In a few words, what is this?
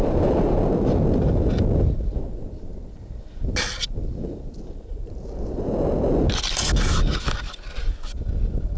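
wind noise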